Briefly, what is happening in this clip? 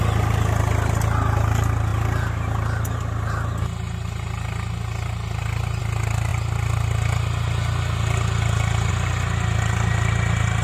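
Swaraj 744 FE tractor's three-cylinder diesel engine running steadily under load as it pulls a cultivator through the field.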